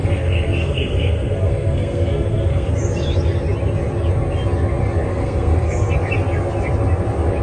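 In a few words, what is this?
bird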